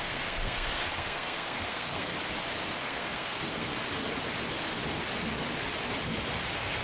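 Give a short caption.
Heavy rain falling steadily, an even, dense hiss.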